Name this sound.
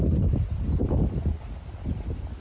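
wind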